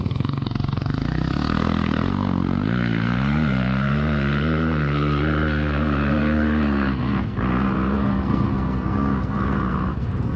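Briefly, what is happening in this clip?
Two-stroke dirt bike engines revving hard on a hill climb, the pitch climbing and falling.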